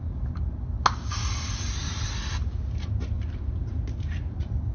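Aerosol spray can sprayed in one steady hiss of about a second and a half, starting right after a sharp click and cutting off cleanly.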